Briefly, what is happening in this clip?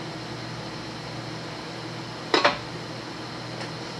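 Carbureted engine of a freshly cammed truck running at a steady speed during camshaft break-in, heard as an even hum.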